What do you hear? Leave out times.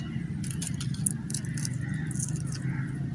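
Outdoor forest ambience: a steady low rumble with scattered, irregular sharp crackles and snaps.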